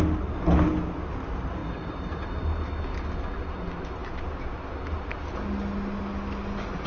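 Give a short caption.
Hiroshima Electric Railway streetcar heard from inside the car.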